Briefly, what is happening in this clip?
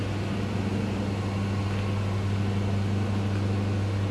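Steady low electric hum of workshop machinery.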